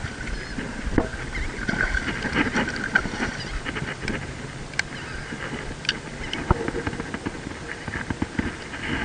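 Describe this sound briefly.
A hooked snook being fought at the surface: faint water splashing.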